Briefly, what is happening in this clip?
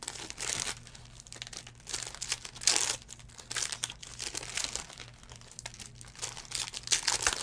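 Foil trading-card pack wrappers crinkling and tearing as packs are opened, in irregular bursts, over a faint steady low hum.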